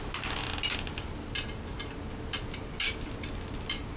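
Bicycle spokes clicking and ticking against each other and the rim as a loose spoke is threaded through a half-laced wheel: irregular light metallic clicks, the loudest about three seconds in.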